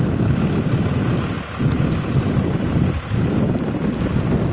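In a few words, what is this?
wind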